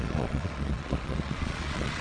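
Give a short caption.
Wind buffeting the microphone in uneven gusts, a dense low rumble that swells and falls, with road traffic underneath.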